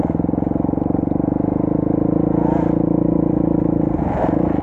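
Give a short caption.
Enduro motorcycle engine running at fairly steady revs.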